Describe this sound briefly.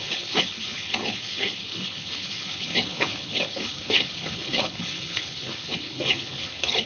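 A metal spatula scraping and tapping around a metal wok in quick, irregular strokes, stirring sliced shallots, garlic and ginger over a steady sizzle as they fry in a little oil until golden.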